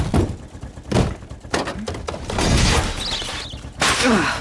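Heavy luggage trunks and a birdcage being flung out of a car's boot and thudding onto the ground: a series of separate thuds, the strongest about a second in and near the end.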